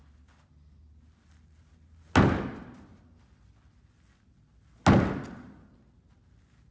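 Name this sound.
ball impact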